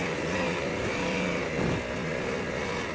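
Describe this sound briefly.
Honda CRF300 Rally's single-cylinder four-stroke engine running as the motorcycle is ridden slowly along a rough dirt trail, the revs rising and falling with the throttle and dropping briefly several times.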